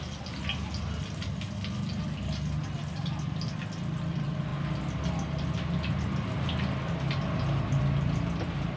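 Eggs frying in hot oil in a wok, with scattered sharp pops and crackles over a steady low hum.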